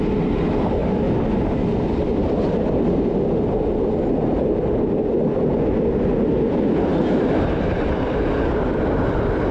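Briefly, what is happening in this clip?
Rhaetian Railway metre-gauge train running steadily along the track: a continuous rumble of wheels on rail, with faint shifting tones over it.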